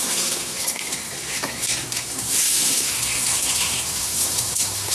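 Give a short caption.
Shrimp skewers and sausages sizzling on a gas grill, with a few sharp clicks of metal tongs.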